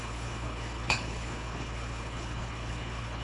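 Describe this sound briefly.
Steady low hum of a running window air conditioner.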